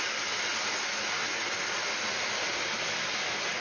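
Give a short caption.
Marinated chicken breast pieces sizzling as they are laid into a hot, dry non-stick pan. The sizzle swells each time a piece goes in and eases between.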